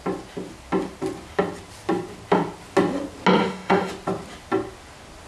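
Steel putty knife scraping in quick strokes over a fiberglass cloth patch on a boat hull, spreading and squeegeeing the wet resin into the cloth: a run of short scrapes, about three a second, that stops about a second before the end.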